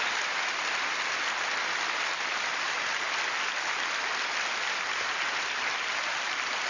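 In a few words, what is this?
applause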